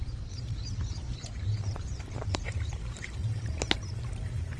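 Wind rumbling on the microphone beside a muddy river, opening with a loud bump that fades within about a second. Scattered small sharp clicks and a few faint high chirps run over the rumble.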